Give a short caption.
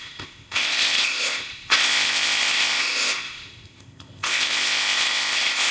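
Cordless impact driver hammering on jammed double nuts, trying to back a corroded cylinder-head stud out of a 1966 MG Midget engine.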